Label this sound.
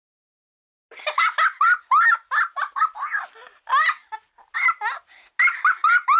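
puppy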